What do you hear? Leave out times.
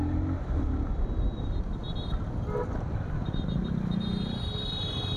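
Motorcycle engine running and revving up and down as it rides through traffic on a wet road, over steady road and wind noise.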